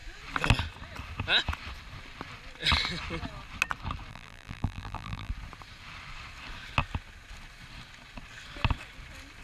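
Mountain bikes and riding gear being handled: about four sharp knocks and clatters a couple of seconds apart, the loudest about half a second in, with brief voices between them.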